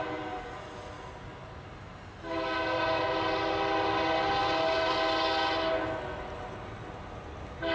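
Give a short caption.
Union Pacific diesel locomotive's air horn sounding a chord of several notes in a series of long blasts, ending in the long-long-short-long grade-crossing signal. After the last blast, the rumble of the locomotives and train rolling past grows louder.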